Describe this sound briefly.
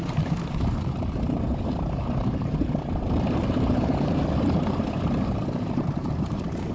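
Bow-mounted Minn Kota electric trolling motor running steadily and moving the boat through the water.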